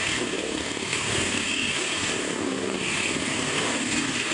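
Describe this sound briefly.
Electric hand mixer running steadily at speed, its beaters whipping eggs and sugar in a stainless steel bowl to the thick, pale ribbon stage.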